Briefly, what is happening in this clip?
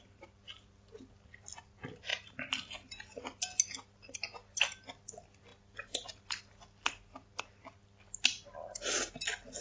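Close-up eating sounds of noodle soup: wet chewing and mouth clicks.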